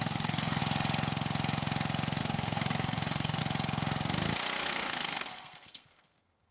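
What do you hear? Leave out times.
A Honda GCV190 single-cylinder engine on a pressure washer runs loud and steady.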